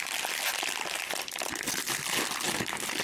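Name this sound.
foil wrapper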